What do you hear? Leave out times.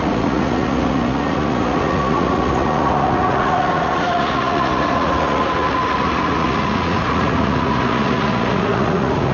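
Engines running with a steady low rumble.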